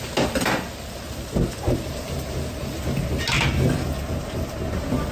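Metal ladle knocking and scraping against a carbon-steel wok as fried rice is stir-fried and tossed, a few sharp clanks, the loudest about three and a half seconds in, over the steady low roar of the gas wok burner.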